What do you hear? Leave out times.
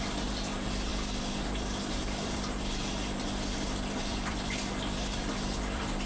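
Aquarium water bubbling and splashing steadily over a constant low hum.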